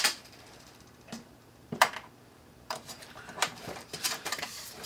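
Tape measure being pulled out and laid across the inside of an empty plastic toolbox: a handful of sharp, separate clicks and taps.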